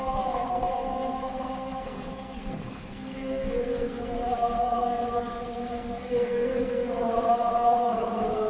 Lisboa, Nossa Senhora sa Encarnação
Portugal, European Union